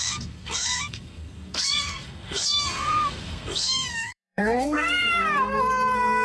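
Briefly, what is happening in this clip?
A kitten mewing, about seven short high mews in a row.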